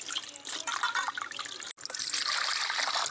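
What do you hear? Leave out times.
Hands swishing and splashing leafy greens in a steel bowl of water.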